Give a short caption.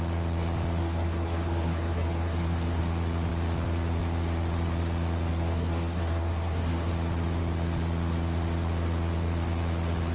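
Cessna 172's piston engine and propeller droning steadily in flight, with wind noise on a microphone mounted outside on the wing.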